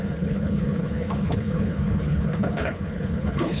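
Blower of a laminar flow cabinet running with a steady low hum, with a few light clicks and taps from metal tweezers and glass jars being handled.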